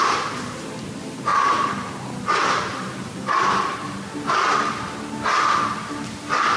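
A man's sharp, forceful exhales, one with each kick of a front/back kick combo, eight in a row at about one a second.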